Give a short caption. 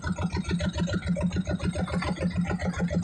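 A small fishing boat's engine idling with a quick, even pulse.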